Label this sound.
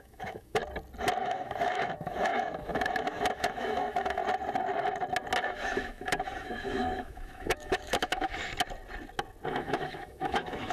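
inspection camera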